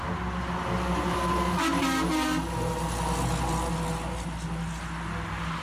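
Concrete mixer truck's diesel engine and tyres going by on the road, with three short horn blasts about one and a half seconds in.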